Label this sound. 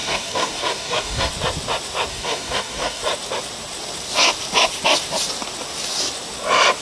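bee smoker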